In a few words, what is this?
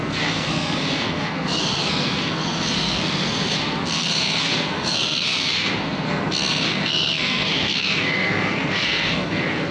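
birds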